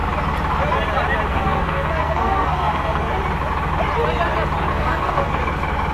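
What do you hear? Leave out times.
Standard 345 tractor's diesel engine running steadily while the tractor sits stuck in mud, with voices over it.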